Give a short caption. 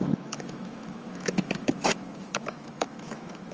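Computer keyboard typing.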